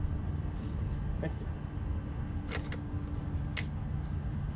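Elite Force Legends lever-action CO2 airsoft rifle clicking as it is worked: a faint click, then two sharp metallic clicks about a second apart, the second the loudest. No gas-powered shot is heard, since the rifle has not been fully gassed.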